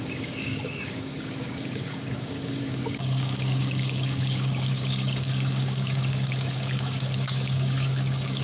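Water trickling and pouring in a shallow muddy channel, over a steady low hum that shifts in pitch about three and a half seconds in. In the second half come small sharp clicks and taps of hands working at a wire-mesh trap in the water.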